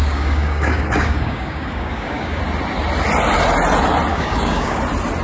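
A car passing on the street, its tyre and engine noise swelling and fading about three and a half seconds in, over a steady low rumble.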